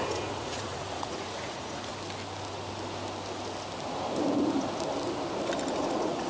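Wooden cuckoo clock burning with a steady crackle and hiss. There is a sharp crack just after the start and another near the end as a work boot comes down on the burning clock.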